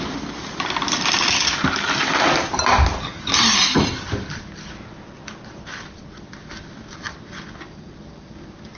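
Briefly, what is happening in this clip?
Things being set down on a stone kitchen counter with sharp thunks.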